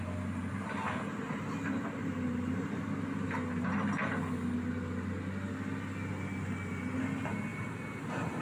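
Hydraulic excavator's diesel engine running steadily, with several short metallic clanks from the machine as it works in the mud. The loudest clank comes a little before halfway.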